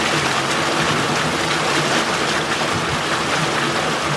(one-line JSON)
{"title": "磺港溪, Taipei City, Taiwan - Hot spring water sound", "date": "2012-11-09 06:09:00", "latitude": "25.14", "longitude": "121.52", "altitude": "151", "timezone": "Asia/Taipei"}